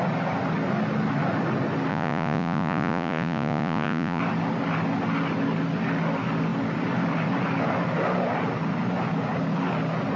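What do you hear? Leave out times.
Twin Pratt & Whitney R-2800 radial piston engines of a Northrop P-61 Black Widow droning steadily in flight: a low, even drone with a rough hiss over it.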